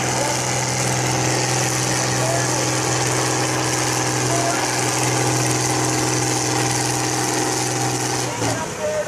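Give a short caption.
Farm tractor engine pulling a weight-transfer sled under heavy load at a held-down crawl of about 3 mph, its note loud and steady for almost the whole pull.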